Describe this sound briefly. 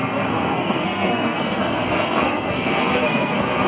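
Cabin noise of a Volvo B9SALF low-floor city bus on the move: its Volvo D9A diesel engine runs with a steady low hum under road and body noise.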